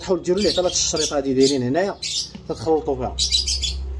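Caged birds squawking and chirping in short repeated calls, under a man talking.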